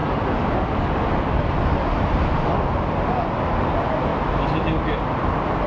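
Steady road traffic noise from a busy multi-lane highway, with voices talking under it.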